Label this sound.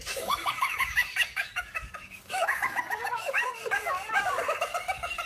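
laughter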